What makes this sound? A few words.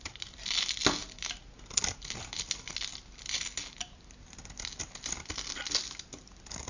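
soap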